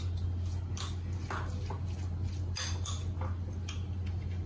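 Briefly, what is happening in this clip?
A spoon clinking and scraping against a bowl and a plate in scattered sharp taps.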